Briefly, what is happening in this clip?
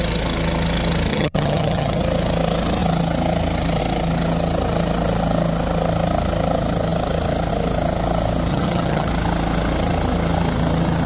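A helicopter's rotor and turbine engine running loud and steady on the pad at close range.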